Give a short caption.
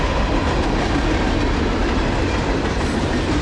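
Freight cars of a long mixed freight train rolling past: a steady, even rumble and clatter of steel wheels on the rails.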